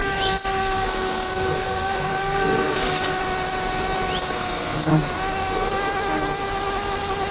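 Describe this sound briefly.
Insect sounds in summer grass: the steady buzzing hum of a flying insect's wings, wavering in pitch and fading now and then, over rapid high-pitched chirping of grasshoppers and crickets in repeated bursts.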